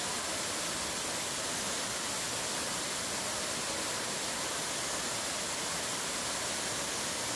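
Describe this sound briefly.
Waterfall pouring over a rock ledge into a pool: a steady, even rush of water.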